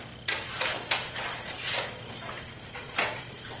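Scattered light clicks and knocks of people handling things, about five in all, the loudest a little after three seconds in, over a steady low room hum.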